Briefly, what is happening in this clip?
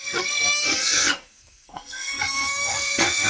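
Pigs squealing loudly, a string of long, high-pitched squeals one after another with short breaks between them.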